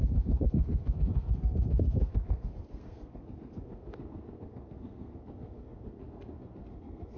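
NuTone Verandah Deluxe two-blade ceiling fan running. The passing blades buffet air against the microphone in loud, even thumps, about five or six a second, until about two and a half seconds in. After that only the fan's quiet, steady running hum is left.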